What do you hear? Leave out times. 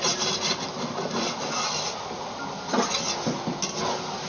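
Metal spatula stirring and scraping chicken curry in a black kadai, with irregular clinks against the pan over a steady sizzle as the chicken and potatoes fry in the spices.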